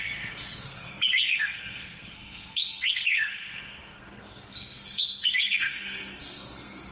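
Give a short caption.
Red-whiskered bulbul singing.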